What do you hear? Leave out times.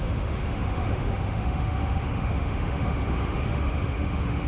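Steady wind rush and road noise from a motorcycle at cruising speed, with the Suzuki Boulevard M50's V-twin engine droning underneath.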